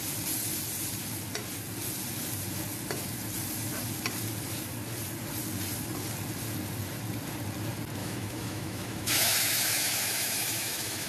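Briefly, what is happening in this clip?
Chopped carrot, onion and garlic sizzling in a saucepan while a spatula stirs them.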